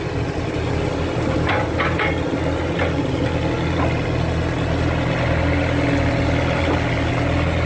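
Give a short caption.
Kato crawler excavator's diesel engine running steadily.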